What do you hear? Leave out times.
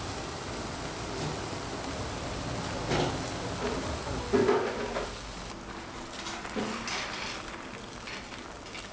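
Slices of luncheon-meat ham sizzling on a hot oiled flat-top griddle, with a few sharp knocks as the slices are handled.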